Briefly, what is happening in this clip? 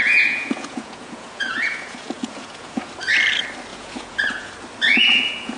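Cockatiel chicks calling in the nest box.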